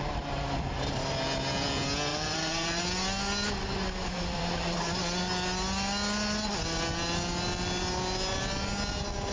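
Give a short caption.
Rotax Max DD2 125 cc two-stroke kart engine at racing speed, heard on board. Its note climbs in long rising glides and drops back as the kart slows for corners, several times over.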